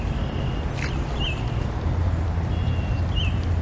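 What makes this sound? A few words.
bird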